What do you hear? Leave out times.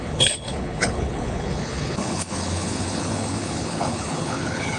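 Metal clinks from a lathe chuck being loosened with its chuck key and a steel gear taken out of the jaws.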